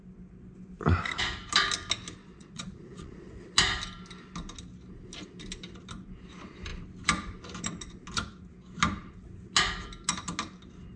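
Crescent (adjustable) wrench clicking and clacking against the rear differential's cooler line fitting as the fitting is worked loose, in an irregular string of sharp metallic clicks over a steady low hum.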